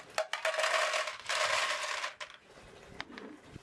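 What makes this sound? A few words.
snail shells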